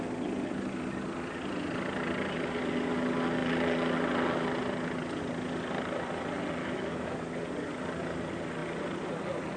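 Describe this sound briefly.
Vehicle engine idling with a steady, even hum, over a wash of street noise.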